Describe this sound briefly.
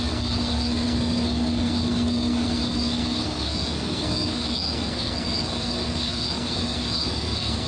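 A steady chorus of night insects chirping in a fast, even pulse.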